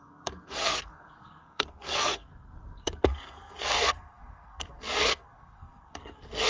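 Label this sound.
chain file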